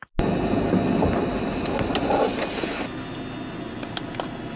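A loud, steady rushing noise cuts in abruptly about half a second in, with a few sharp clicks and knocks over it.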